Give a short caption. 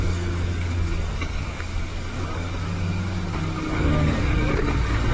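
Personal watercraft engine running at low speed.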